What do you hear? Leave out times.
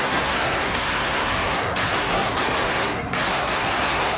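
A string of firecrackers going off in a rapid, continuous volley, very loud, with a few brief breaks.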